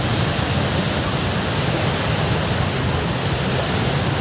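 Steady, even rushing of beach ambience, wind and sea water, with no distinct events.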